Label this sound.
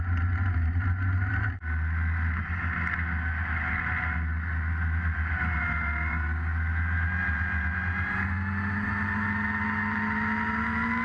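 race car engine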